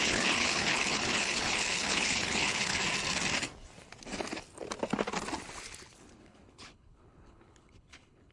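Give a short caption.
Hand-cranked ice auger boring through lake ice.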